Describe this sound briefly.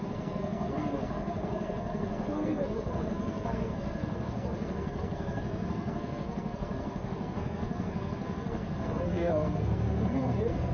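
Indistinct background voices of people talking over a steady low hum.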